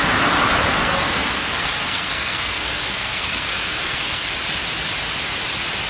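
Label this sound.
noise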